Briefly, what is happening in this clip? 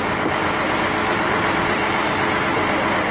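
Mercedes-Benz concrete mixer truck's diesel engine running steadily.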